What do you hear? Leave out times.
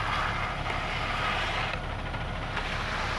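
Concrete truck engine running low and steady.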